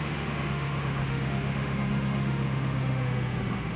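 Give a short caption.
A lifted pickup truck's engine running at a steady low pitch as the truck drives past.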